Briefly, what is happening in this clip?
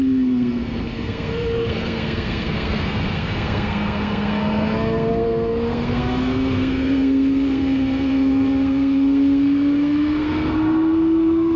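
Motorcycle engine at track speed, heard from the bike itself with heavy wind rush on the microphone.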